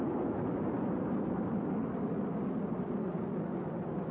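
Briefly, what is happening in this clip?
Rocket engines firing at launch.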